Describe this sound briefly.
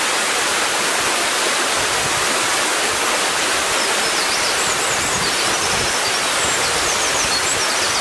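Twin waterfall, two streams falling down a steep rock face into one plunge pool: a steady, unbroken rush of falling water.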